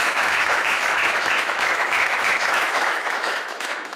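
Audience applauding loudly, the clapping dying away near the end.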